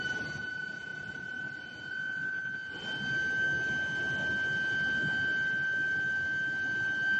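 IGBT induction billet heater's coils whining in operation: a loud, steady high-pitched tone with fainter higher tones above it, its pitch creeping slowly upward. Beneath it runs a broad rumble of the roller conveyor and plant, which grows louder about two and a half seconds in.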